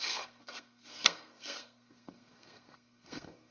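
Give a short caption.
Sheet-metal chip shield scraping and sliding over the cast-iron saddle of a milling machine as it is fitted by hand, with metal-on-metal clinks and knocks.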